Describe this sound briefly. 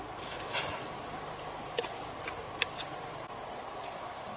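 Steady high-pitched insect chorus, with scattered brief taps and rustles over it.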